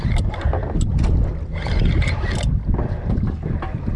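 Steady low rumble and wind noise aboard a fishing boat at sea, with scattered short clicks and knocks.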